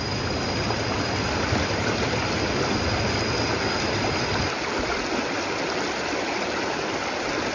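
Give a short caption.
A river running full over rocks: a steady rush of flowing water.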